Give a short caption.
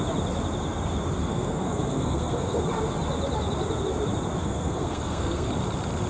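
Insects trilling steadily at a high pitch, a fast even pulsing, over a low outdoor rumble.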